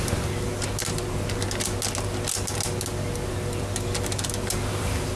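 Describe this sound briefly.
A metal spoon scooping and spreading salted squid onto shiitake caps on a foil-lined tray makes faint, scattered small clicks and taps.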